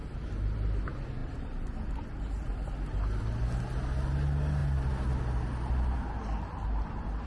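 Street traffic: a car engine's low hum swells to a peak about halfway through and fades away, over a steady low rumble.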